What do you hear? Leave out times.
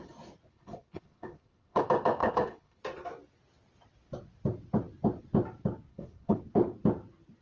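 Wooden pestle pounding garlic and Maggi stock cubes in a wooden mortar.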